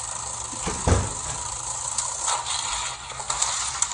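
Wind-up timer of a Perfection shape-sorting board game ticking while pieces are put in, with a single thump about a second in.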